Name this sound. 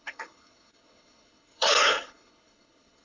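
cough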